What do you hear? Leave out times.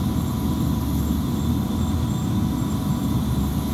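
Steady whine and low rumble from a parked Airbus A319's turbines, holding several even tones with no rise or fall.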